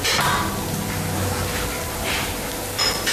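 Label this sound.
kitchenware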